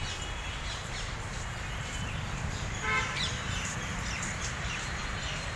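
Outdoor park ambience: scattered bird chirps over a steady low rumble.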